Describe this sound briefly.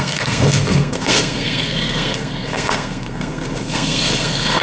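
A cardboard retail box being handled as a tightly fitted inner package is worked out of it: scraping and rustling of card, with scattered sharp clicks and taps.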